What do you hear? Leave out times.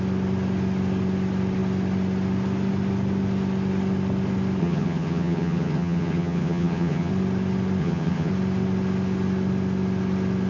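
Wake boat's inboard engine running at a steady towing speed, a constant drone that holds one pitch throughout, over the rushing water of the churning wake.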